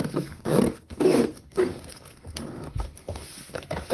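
Zipper of a Five Star zippered binder being pulled open in short, halting tugs, worked one-handed.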